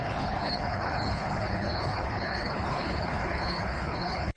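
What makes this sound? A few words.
cricket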